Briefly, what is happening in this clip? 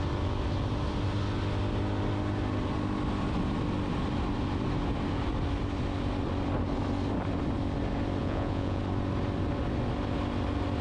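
Motorcycle engine running at a steady cruising speed, under steady wind rush on the microphone.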